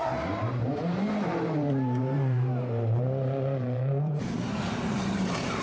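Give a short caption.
Rally car engines revving hard through tight corners, their pitch rising and falling with throttle and gear changes, cut together from several passes.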